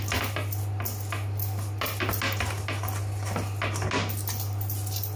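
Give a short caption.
Stuffing being mixed and scooped by hand in a stainless steel mixing bowl: irregular clinks, knocks and scrapes as the bowl shifts and a metal chain bracelet taps against the steel, over a steady low hum.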